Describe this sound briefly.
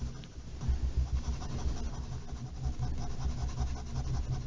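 Ballpoint pen scratching on sketchbook paper in quick back-and-forth hatching strokes, laying in a dark shadow area.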